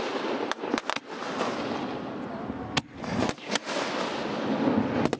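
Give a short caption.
Aerial fireworks firing in a rapid sequence.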